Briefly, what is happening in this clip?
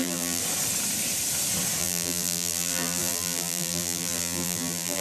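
Dubs crane tank steam locomotive No. 4101 moving slowly along the track.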